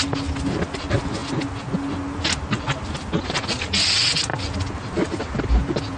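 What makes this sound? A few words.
spray can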